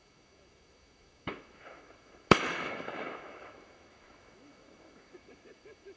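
Two distant shotgun shots about a second apart, the second louder and trailing a long echo across the water: duck hunters firing at ducks sitting on the water.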